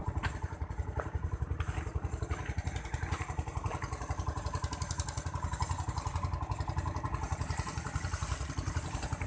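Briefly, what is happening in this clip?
A small engine runs steadily in the background with a fast, even low rumble.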